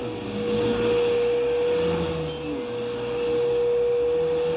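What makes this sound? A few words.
vacuum cleaner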